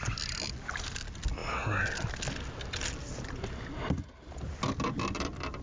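A small fishing boat on open water: steady rushing noise with scattered knocks and rattles against the hull and gear, and one sharp knock about four seconds in.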